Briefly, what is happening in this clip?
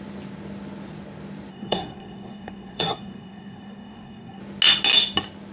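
Metal spoon clinking against a glass jar and frying pan as cooked green beans are spooned into the jar: scattered sharp clinks.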